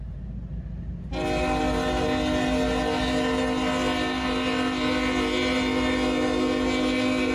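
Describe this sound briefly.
Norfolk Southern freight locomotive's air horn.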